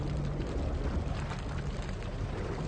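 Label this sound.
water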